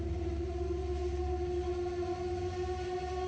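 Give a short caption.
Amtrak passenger train led by a GE P32AC-DM diesel locomotive arriving at a station.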